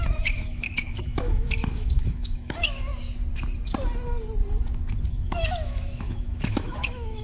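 Tennis rally: a racket strikes the ball about six times, roughly every second and a half, and each shot is followed by a player's drawn-out grunt that falls in pitch. A steady low rumble runs underneath.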